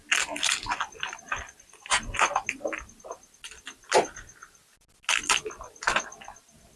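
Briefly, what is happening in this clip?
Dry tamarind pods being cracked open and peeled by hand.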